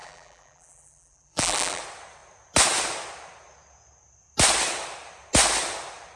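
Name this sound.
revolver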